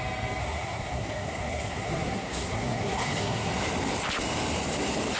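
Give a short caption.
JR Kyushu 783 series express train running through the station without stopping: its rumble builds as it nears and turns into loud rushing wheel noise as it sweeps past the platform.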